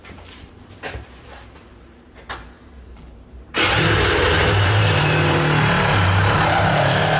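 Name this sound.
reciprocating saw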